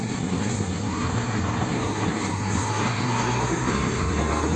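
A Hino tanker truck's diesel engine running as the truck drives by, with tyre and road noise; the low rumble swells around three and a half seconds in as it passes close.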